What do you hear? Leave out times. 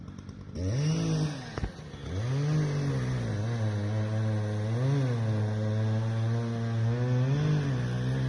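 Chainsaw cutting at the base of a tree trunk, the engine note rising and falling as the cut goes.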